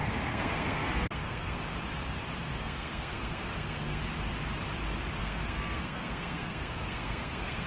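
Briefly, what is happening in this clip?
Steady road traffic noise from an elevated expressway.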